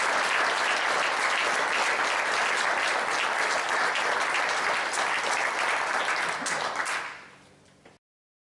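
Small seated audience applauding with steady, dense hand clapping that dies away about seven seconds in.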